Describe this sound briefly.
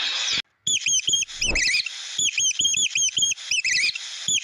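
Rats squeaking.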